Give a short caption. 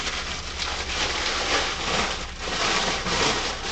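Bubble-wrap packaging crinkling and rustling in irregular bursts as a wrapped plastic bottle is handled.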